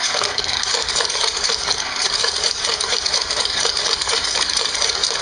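Mechanical power hammer running and striking a steel bar held on its anvil, a steady run of blows at about four a second.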